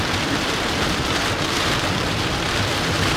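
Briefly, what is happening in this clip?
Heavy typhoon rain pelting the car's windshield and roof, heard from inside the moving car, a dense steady hiss with wiper blades sweeping the wet glass.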